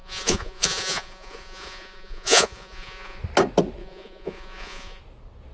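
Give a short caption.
Sharp plastic and metal clicks and knocks, irregularly spaced, as a circuit breaker is handled and test-fitted into a residential breaker panel.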